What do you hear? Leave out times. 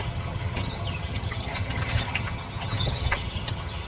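Outdoor ambience: birds chirping now and then over a low steady rumble.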